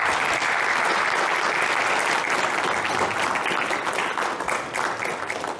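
Church congregation applauding: a burst of clapping that starts suddenly, holds for about six seconds, then thins out and dies away.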